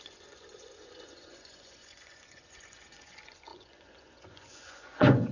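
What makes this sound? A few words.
pouring fuel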